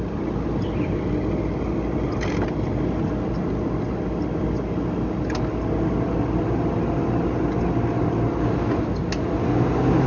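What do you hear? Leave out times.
Late-1980s Fedders (Room-Air badged) window air conditioner running and cooling, with a steady hum and a faint whine that wavers slightly in pitch.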